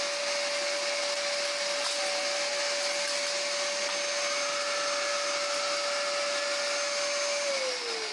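Numatic cylinder vacuum cleaner running steadily with a turbo brush head on carpet: a loud, even motor whine, with a few sharp ticks midway. Near the end the motor is switched off and its whine falls away as it winds down.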